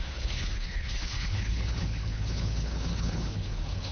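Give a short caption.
The 1969 Chevrolet C10 pickup's engine starts and runs at a steady idle, heard from inside the cab.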